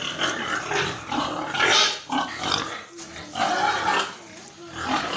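Domestic pigs grunting in irregular bursts.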